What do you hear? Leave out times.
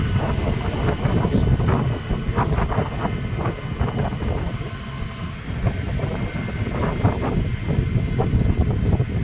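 Flatbed tow truck running with a low engine rumble while a car is loaded onto its tilted bed, broken by irregular metallic clanks and rattles from the bed and winch gear.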